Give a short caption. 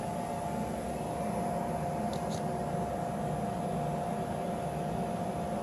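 Steady workshop background hum with a constant mid-pitched tone.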